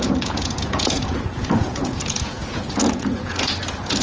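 A horse chewing grain, a run of irregular crunches and clicks.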